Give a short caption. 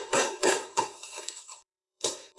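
A can of Skoal Wintergreen dip being packed with snaps of the wrist.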